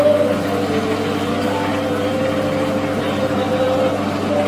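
Aquarium equipment running: a steady pump hum with a hiss of bubbling water, and a faint wavering tone in the background.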